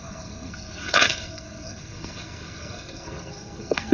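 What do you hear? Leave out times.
Kitchenware being handled as raw duck meat is tipped from a plastic bowl into a metal cooking pot.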